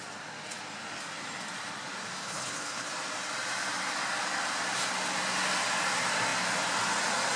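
A car approaching along a wet street, its tyre hiss on the wet road growing steadily louder as it comes closer.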